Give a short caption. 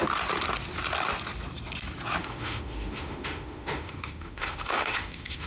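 Unboxing handling: paper and plastic packaging rustling and crinkling.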